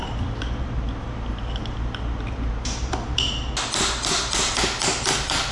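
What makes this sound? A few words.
metal tapping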